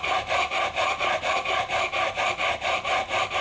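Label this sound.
sharpening stone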